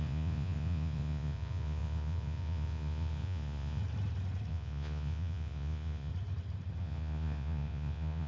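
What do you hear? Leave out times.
2020 Harley-Davidson Forty-Eight's air-cooled 1200 cc V-twin running through Khrome Werks slip-on mufflers at steady low road speed.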